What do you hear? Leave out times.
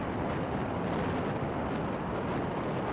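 Loud, steady rushing noise of wind on the microphone and rain, from a vehicle moving along a wet road.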